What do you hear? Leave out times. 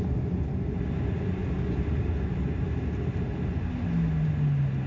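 Bombardier Q400 turboprop engines heard from inside the cabin, running steadily.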